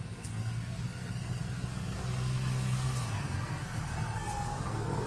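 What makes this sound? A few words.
vehicle engine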